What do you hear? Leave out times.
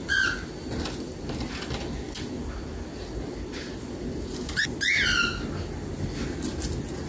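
A cockatiel giving short whistled chirps, about five spread out with gaps between them.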